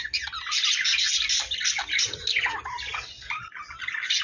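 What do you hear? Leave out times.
A flock of budgerigars chattering and warbling.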